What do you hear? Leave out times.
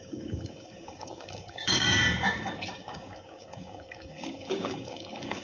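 Steel lid and clay cooking pot being handled.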